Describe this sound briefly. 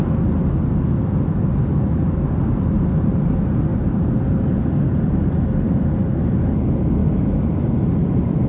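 Boeing 737-900 airliner cabin in flight: a steady low rush of engine and airflow noise with a faint constant hum.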